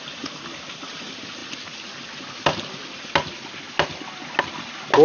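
A heavy knife chopping raw poultry on a wooden tree-stump block: about six sharp chops, roughly one every two-thirds of a second, beginning about halfway in, the last two close together.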